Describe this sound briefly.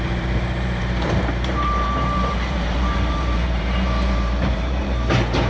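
Bobcat S185 skid steer's diesel engine running as the machine reverses.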